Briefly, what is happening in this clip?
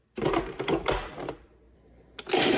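Food processor pulsed in about a dozen short bursts, its blade chopping dried, crispy basil leaves into flakes.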